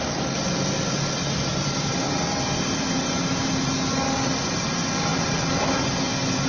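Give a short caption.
Loud, steady machinery noise from hydraulic steering gear running: a constant hum made of several steady tones over a hiss, with no change or stop.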